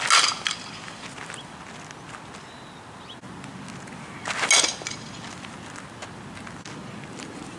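Fastpitch softball bat striking pitched balls twice, about four seconds apart, each contact a sharp ringing ping.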